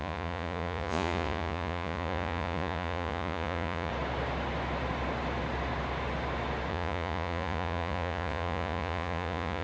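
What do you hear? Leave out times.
Steady drone of a station platform with a 521 series electric train standing at it, waiting to depart.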